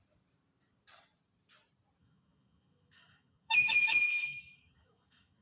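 Black-capped lory giving one loud, shrill call about three and a half seconds in, lasting about a second, after a few faint soft sounds.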